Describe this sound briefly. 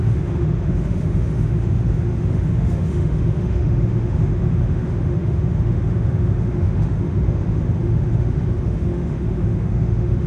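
Nagasaki Electric Tramway streetcar heard from inside at the front.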